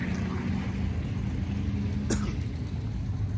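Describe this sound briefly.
Car engines rumbling through their exhausts.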